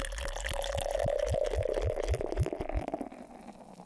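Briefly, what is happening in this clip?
Liquid being poured, with a quick run of drips.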